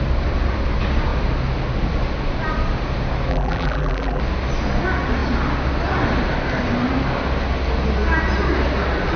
Taipei Bridge Station, New Taipei city - the MRT stations